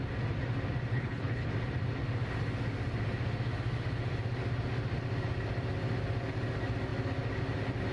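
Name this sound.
diesel locomotive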